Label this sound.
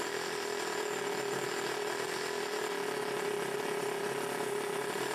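model nitro engine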